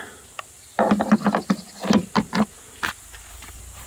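A quick run of light clicks and knocks about a second in, the sharpest about two seconds in and a last one near three seconds. The clicks are from hands working the red plastic housing and spark plug access cover of a petrol inverter generator that is not running.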